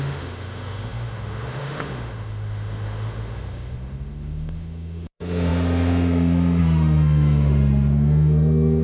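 Off-road 4x4's engine running and revving, its pitch fairly steady at first. It cuts out sharply about halfway through, then comes back louder, the pitch dipping and climbing again.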